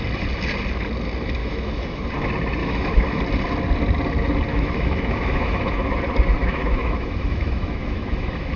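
Steady wind rumble on the microphone aboard a small boat at sea, with two brief knocks, about a third and about two-thirds of the way through.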